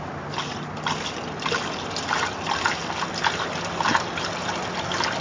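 Fresh two-stroke gas-oil mix trickling from a fuel can through a plastic funnel into the small fuel tank of an Echo PB-265L backpack blower, with many small irregular glugs.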